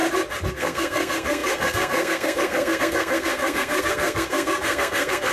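Ryoba Japanese pull saw, on its crosscut teeth, flush-cutting the end of a plywood gusset. It goes in quick, even back-and-forth strokes, several a second.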